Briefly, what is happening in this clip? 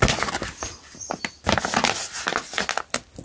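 Plastic jerky bag crinkling in the hands and being torn open at its top corner.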